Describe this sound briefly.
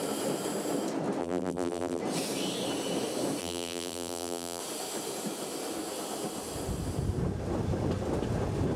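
A Corsican railway train running along the track, its wheels clattering on the rails.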